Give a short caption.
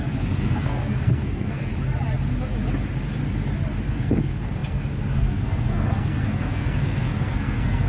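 Steady low rumble of a car's engine and tyre noise heard from inside the cabin while moving slowly in traffic.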